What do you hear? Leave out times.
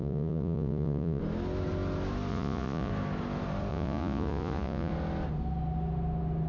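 Turbocharged drag car engine heard from inside the cabin. It holds a steady rev.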